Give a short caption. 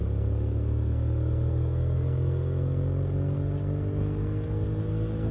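2001 Suzuki SV650's 90-degree V-twin accelerating hard through the gears.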